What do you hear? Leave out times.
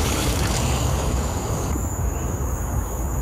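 Woodland ambience: insects keep up a steady high-pitched drone over a low rumble of wind on the microphone.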